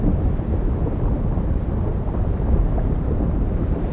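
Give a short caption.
Ocean surf meeting a lava flow at the shore: a loud, steady, deep rumble with no separate crashes standing out.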